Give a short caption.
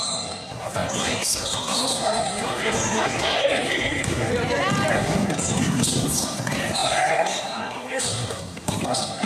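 Live basketball game in a large gym: a basketball dribbled on a hardwood court amid many short thuds and knocks, with players' and spectators' voices calling out. Everything echoes in the hall.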